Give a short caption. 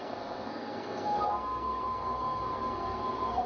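Small CNC mill.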